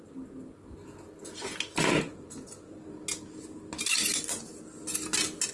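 Tabletop handling of craft pieces, cut drink-can metal and a beaded wire body, giving scattered small clinks and clicks. There is one louder knock about two seconds in and a cluster of clinks around four seconds.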